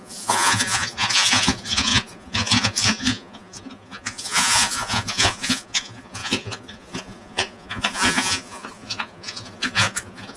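Hard plastic clicking and scraping as an action figure is handled and pressed into the seat of a plastic toy motorcycle: irregular small clicks and short rustling scrapes, with pauses between.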